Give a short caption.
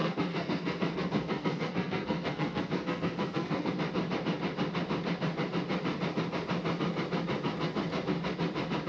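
Narrow-gauge Puffing Billy steam locomotive working along the line, its exhaust chuffing in a quick, even beat over a steady hiss of steam and running noise.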